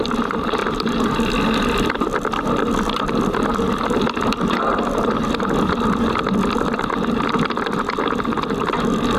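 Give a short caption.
Mountain bike riding fast over a dirt forest trail, heard through a camera mounted on the bike: a steady rumble of tyre and trail noise with the bike and mount shaking, with a few short high tones along the way.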